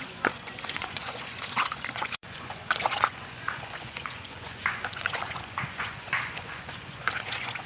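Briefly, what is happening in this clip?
Hands swishing wild mushrooms around in a tub of water, with irregular small splashes, sloshing and drips as handfuls are lifted out to drain in a plastic colander.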